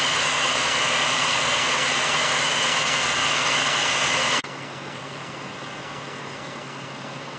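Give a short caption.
Idling engines of emergency vehicles, a fire-department ambulance and fire engine, making a steady hum.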